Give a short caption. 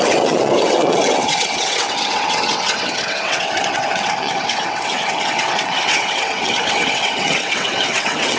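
Small petrol engine mounted on a bicycle's rear carrier running steadily at speed, a steady high-pitched engine drone under road and wind noise.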